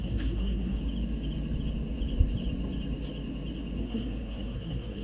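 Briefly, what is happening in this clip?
Crickets trilling steadily, a continuous fast-pulsing chirr, with a few faint sharp clicks from steel nail nippers snipping toenail.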